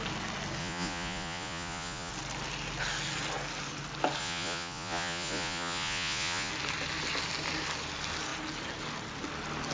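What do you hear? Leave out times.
Onion-tomato masala sizzling in a frying pan as it is stirred with a wooden spatula: a steady frying hiss.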